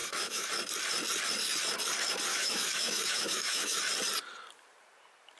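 Steel broadhead blade being rubbed back and forth in rapid short strokes on a coarse Work Sharp sharpening plate, a steady gritty scraping as the tip's bevel is ground back. The scraping stops abruptly about four seconds in.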